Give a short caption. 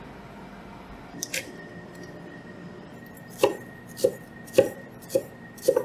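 Chef's knife chopping green onions on an end-grain wooden cutting board.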